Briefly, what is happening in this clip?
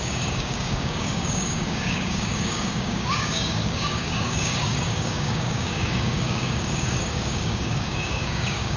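Outdoor ambience dominated by a steady, shrill insect drone, with a few faint short chirps scattered through it.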